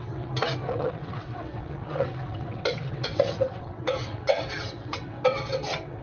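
Metal spoon scraping and clinking against a stainless steel bowl as leafy greens are pushed out of it into a cooking pan: a run of irregular clinks and scrapes, some ringing briefly, over a steady low hum.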